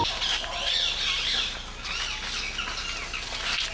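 Birds chirping and calling over a quiet outdoor background. A steady hum cuts off abruptly just after the start, and a single sharp click comes near the end.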